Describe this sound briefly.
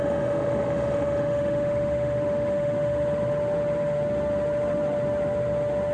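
Airbus A320 cabin noise in flight: the steady rush of airflow and jet engines.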